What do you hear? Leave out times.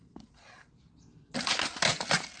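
Skateboard rolling on asphalt, with repeated sharp clacks of the wooden deck slapping and landing on the pavement as flip tricks are tried.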